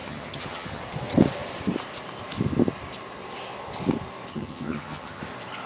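Two beagle puppies play-fighting, giving a few short, low grunts and growls. The loudest is about one and a half seconds in, with a cluster near the three-second mark and another about four seconds in.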